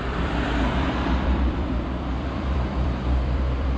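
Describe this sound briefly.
A motor vehicle's engine running close by.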